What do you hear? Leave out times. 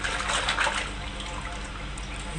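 Hand sloshing and splashing in a tub of muddy water.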